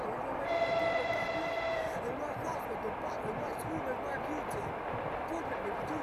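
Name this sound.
horn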